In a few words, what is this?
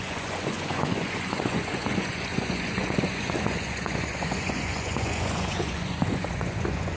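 stream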